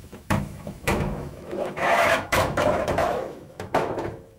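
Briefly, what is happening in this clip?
Metal dryer drum bumping and scraping against the cabinet and the rear drum support rollers as it is set back into a Whirlpool Duet dryer: several knocks.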